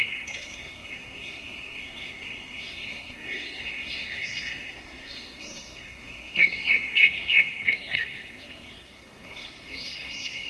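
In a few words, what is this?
bird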